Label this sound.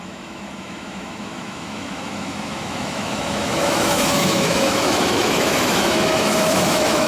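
electric train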